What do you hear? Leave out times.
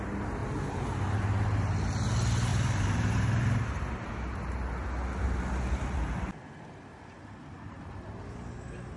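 City road traffic passing close by.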